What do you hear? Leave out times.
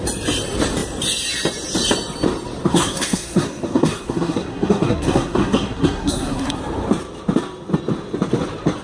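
Railroad tank cars rolling past at close range, steel wheels knocking and clacking over rail joints in many irregular sharp knocks over a steady rumble, with patches of high hissing now and then.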